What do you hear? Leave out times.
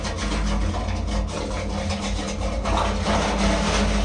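Ship's machinery running with a steady low drone and a constant hum.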